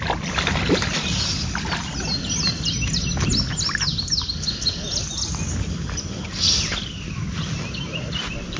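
A songbird sings a quick run of about eight short high notes a few seconds in, then gives another brief call, over a steady low outdoor rumble.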